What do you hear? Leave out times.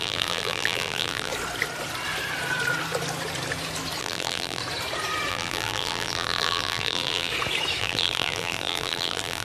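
Many short bird chirps over a steady trickling-water hiss.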